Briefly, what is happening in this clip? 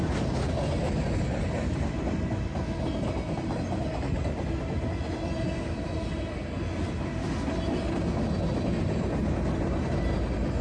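Freight train of loaded flatcars rolling past close by.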